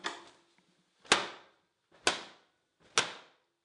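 Four brisk wiping strokes across a glass-ceramic hob, about one a second, each starting sharply and fading quickly, as spilled powder is cleared off the glass.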